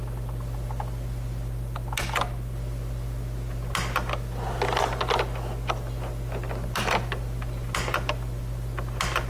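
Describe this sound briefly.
Computer keyboard keys pressed one at a time to step through installer menus.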